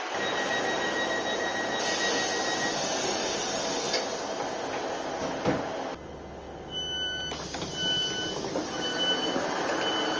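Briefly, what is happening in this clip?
Diesel multiple unit train sounds in a few spliced clips: the engine and carriage running, with abrupt changes between clips.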